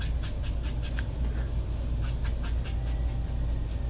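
Fine round watercolour brush dabbing and stroking on watercolour paper: a quick run of light ticks, about five a second, thinning out past the first second, over a low steady hum.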